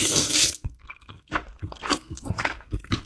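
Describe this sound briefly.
Close-miked eating sounds: chewing, smacking and crunching of meat, soup and rice.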